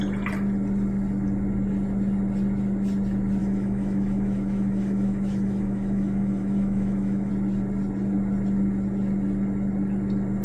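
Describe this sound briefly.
A steady low hum, as from a running appliance or fan in the room.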